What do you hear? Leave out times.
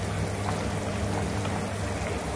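Pot of beef in soy sauce gravy simmering on a gas stove: soft bubbling with a few scattered small pops over a steady low hum.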